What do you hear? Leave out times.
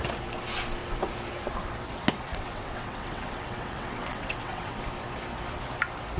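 Steady background rushing noise with a faint steady hum, and a few light clicks and taps from a spice shaker and a metal oil can being handled.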